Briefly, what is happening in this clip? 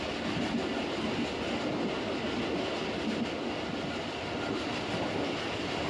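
Pak Business Express passenger train running at high speed, heard from its rear: steady rumble and clickety-clack of wheels on rail.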